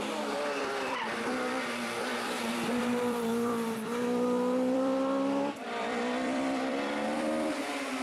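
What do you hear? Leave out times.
Ford Escort Mk2 rally car's four-cylinder engine revving hard and being driven through bends, its pitch climbing and dropping again and again through gear changes and lifts.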